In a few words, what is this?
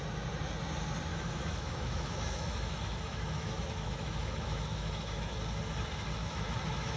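combine harvester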